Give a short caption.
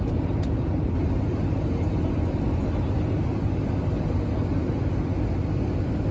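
Bus engine running steadily at motorway speed, a constant drone mixed with road and wind noise, heard from inside the cab.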